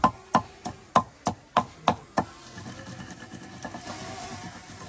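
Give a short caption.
Long wooden pestle pounding green chillies in a mortar.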